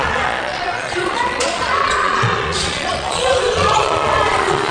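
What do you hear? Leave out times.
A basketball bouncing on a hardwood gym floor during a game, under the steady chatter of spectators' voices echoing in a large gymnasium.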